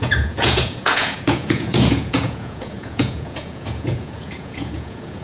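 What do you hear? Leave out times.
Irregular metallic clinks, knocks and scraping of hand tools and metal parts as light fittings are taken apart on a workbench, with a few sharp clicks standing out.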